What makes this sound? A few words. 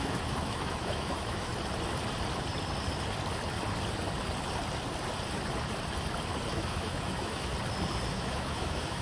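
stream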